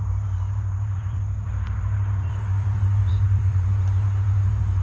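Insects trilling steadily, a high thin buzz, over a loud steady low hum.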